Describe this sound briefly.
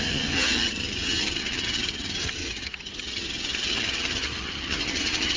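Dirt bike engine being ridden, its pitch rising and falling constantly with the throttle and easing off briefly a few times, with wind buffeting on the microphone.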